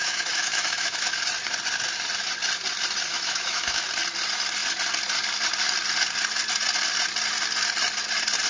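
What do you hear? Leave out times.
Panasonic MX-GX1021 countertop blender switched on and running steadily at speed, chopping pieces of lemon peel with a little water.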